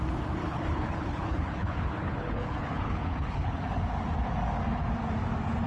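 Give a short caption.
A small dirt bike's engine running at a distance, a faint drone that rises slightly, over a steady low rumble.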